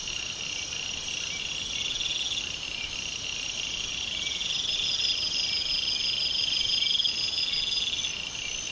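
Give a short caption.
Night chorus of high-pitched trilling calls.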